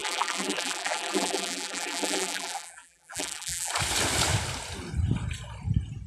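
Pond water splashing and sloshing around a man wading thigh-deep as he throws a cast net. It breaks off briefly about three seconds in, then comes back heavier as the net lands on the water and he wades on.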